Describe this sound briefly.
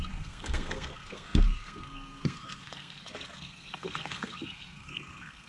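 Knocks and bumps on the deck of a fiberglass bass boat as an angler kneels and fights a crappie to the side, with water splashing and lapping at the hull.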